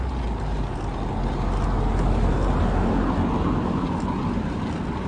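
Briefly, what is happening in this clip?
Wind rushing over an action camera's microphone on a moving bicycle, mixed with the rolling noise of tyres on tarmac.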